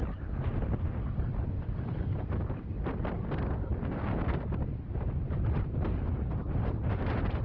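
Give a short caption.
Heavy wind buffeting a helmet-mounted camera's microphone on a fast mountain-bike descent, a steady low rumble with tyre noise and frequent short jolts from the rough dirt track.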